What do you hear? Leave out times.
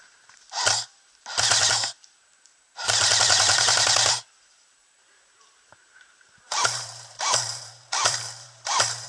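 Classic Army G36C electric airsoft rifle firing full-auto bursts, its motor and gearbox humming under the rapid clatter of each burst.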